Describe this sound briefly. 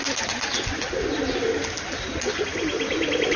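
Domestic pigeons cooing over and over in low, throaty calls.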